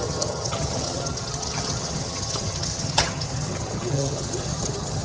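Skewered quail, mutton and fish sizzling over a charcoal barbecue grill, a steady hiss of fat and juices on the hot coals. A single sharp click cuts through a little past three seconds in.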